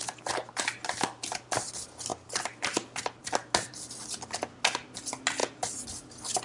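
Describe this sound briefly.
A tarot deck being shuffled by hand.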